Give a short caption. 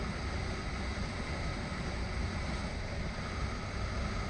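Motorcycle engine running at a steady road speed, heard from on the bike with steady wind rush over the microphone.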